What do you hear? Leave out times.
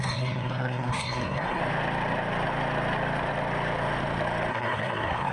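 Engine of a miniature ride-on park train running steadily under way.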